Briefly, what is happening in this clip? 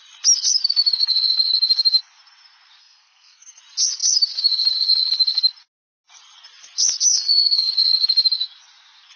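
A tit singing.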